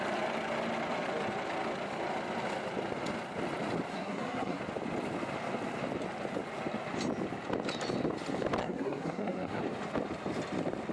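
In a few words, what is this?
tractor engine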